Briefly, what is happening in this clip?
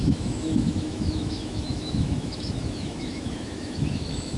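Outdoor countryside ambience: many birds chirping over a low, uneven rumble.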